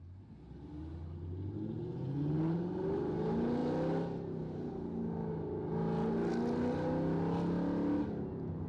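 Supercharged 6.2-litre V8 of a Chevrolet Camaro ZL1 with a 750 hp package, accelerating hard. The revs climb steadily, drop at an upshift about halfway through, climb again, then fall away as it eases off near the end.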